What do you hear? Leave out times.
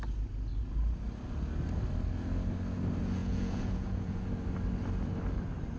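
Honda SH 125i scooter's single-cylinder four-stroke engine running with a steady low rumble while riding, heard from a camera mounted on the scooter.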